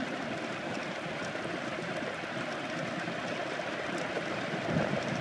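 Steady rushing noise of a racing wheelchair rolling fast downhill on wet asphalt: tyre hiss on the wet road mixed with wind on the microphone.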